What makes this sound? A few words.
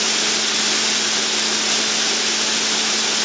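grain auger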